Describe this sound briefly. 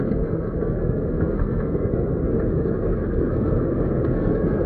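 Off-road vehicle engine running steadily while the vehicle drives along a rough gravel dirt road, with the loud noise of driving picked up by a camera mounted on the vehicle.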